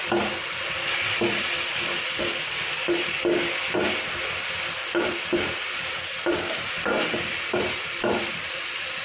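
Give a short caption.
Spatula stirring onions and green chillies frying with turmeric in hot oil in a metal pan: a steady sizzle with repeated sharp knocks and scrapes of the spatula against the pan.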